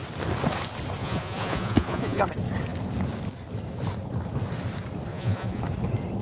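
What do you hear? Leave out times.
Feral hogs squealing and grunting close by, with a few sharp snaps of a compound bow being shot and rustling of dry grass.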